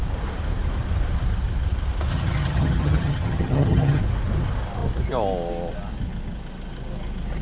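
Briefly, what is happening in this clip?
Open safari vehicle's engine running and the vehicle rumbling as it drives slowly along a bumpy dirt track.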